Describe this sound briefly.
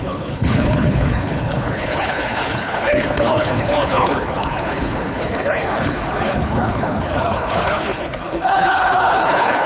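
Dodgeball players shouting and calling to one another in a large gym, with dodgeballs thudding and bouncing on the hard court floor.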